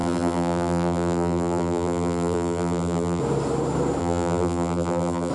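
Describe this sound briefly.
Diesel engine of a sand-laden Hino 500 dump truck pulling uphill.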